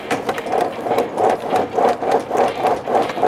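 Two CLIMBR vertical climbing machines worked at a fast pace, a steady mechanical clatter of about three strokes a second from the sliding handles and pedals.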